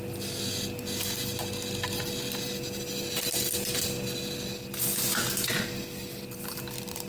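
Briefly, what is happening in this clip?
A few sharp clinks and knocks of kitchenware, two single knocks followed later by two short bursts of clatter, over a steady hum.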